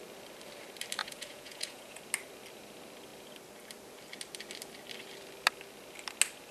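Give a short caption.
A cat crunching dry kibble from a metal bowl: faint, irregular crunches and clicks in small clusters.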